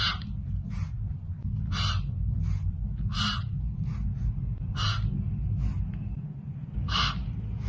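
Young kitten giving a series of short, high-pitched meows, roughly one every second, over a steady low hum.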